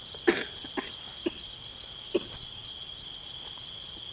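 Steady, high-pitched chorus of night insects, with four short, sharp sounds in the first two and a half seconds, the loudest about half a second in.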